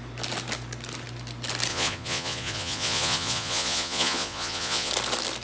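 Plastic snack-chip bag crinkling and crackling as it is handled and folded, in a dense, uneven run that grows louder about one and a half seconds in.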